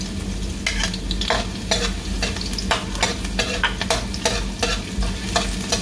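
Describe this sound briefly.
Minced garlic sizzling in hot olive oil in a wok, sautéing until it browns.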